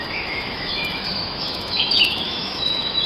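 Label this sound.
model train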